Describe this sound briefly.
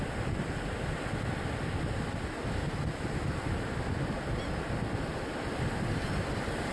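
Ocean surf breaking and washing up the beach, a continuous rushing hiss, with wind buffeting the microphone.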